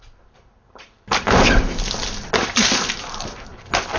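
A series of thumps and crashes: a sudden loud hit about a second in, another about halfway through, and a sharp crack at the very end, with noisy scuffling between them.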